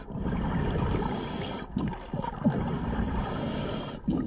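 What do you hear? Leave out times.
Scuba diver breathing through a regulator, heard underwater: irregular gurgling of bubbles.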